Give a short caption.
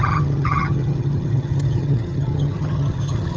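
Engines of a line of road vehicles (cars, a pickup truck and an open passenger minibus) driving past one after another, a low running drone that shifts in pitch and loudness as each vehicle comes by. Voices of passengers are heard now and then.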